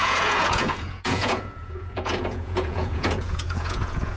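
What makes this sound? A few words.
truck engine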